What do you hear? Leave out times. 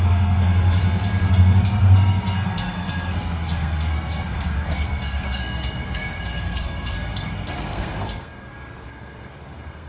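Norfolk Southern diesel-electric locomotive with a low engine rumble as it leads a freight train past, with rapid clicking from the rolling wheels.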